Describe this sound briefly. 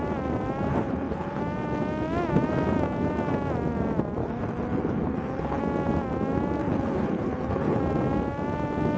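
Electric motor and propeller of a Parrot Disco fixed-wing drone whining in flight, its pitch wavering up and down with throttle and airspeed.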